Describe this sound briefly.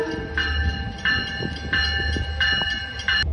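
Passenger train at a station.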